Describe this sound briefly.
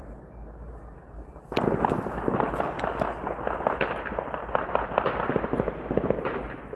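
Firecrackers and fireworks going off in rapid crackling runs of pops.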